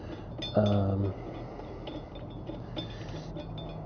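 Light metal clinks and taps as a steel rotary mower blade is lined up and seated onto the blade adapter under a Toro mower deck, with a slightly sharper tap about three seconds in. A short voiced hum comes about a second in.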